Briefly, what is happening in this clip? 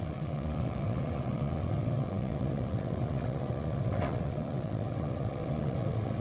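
Hitachi EX200 hydraulic excavator's diesel engine running steadily under working load, with a steady whine over the low rumble. About ten sharp knocks come at irregular intervals as the bucket works through brush and stumps.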